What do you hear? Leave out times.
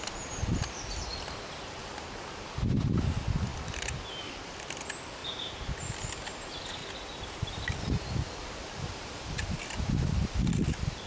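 Hook knife cutting shavings from the hollow of a wooden spoon bowl in short scraping strokes.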